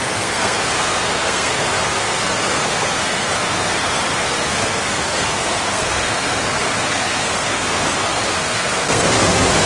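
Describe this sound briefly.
Steady rush of a rocky creek running over small cascades, with no breaks.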